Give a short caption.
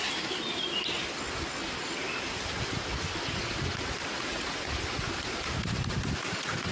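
Birds chirping over a steady background rush of a forest stream.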